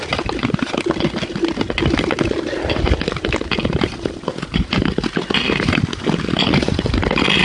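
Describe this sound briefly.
Long-distance skates scraping and gliding on natural lake ice, full of sharp clicks and crackling.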